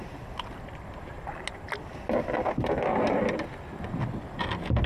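Handling a freshly caught mangrove jack in the bottom of a small boat: sharp clicks and knocks, a loud scuffling rustle around the middle, and a heavy thump near the end.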